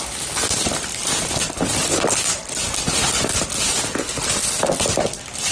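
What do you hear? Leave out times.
Shiny holographic gift-wrapping paper being torn and crumpled by hand as a gift box is unwrapped: irregular crinkles and tears.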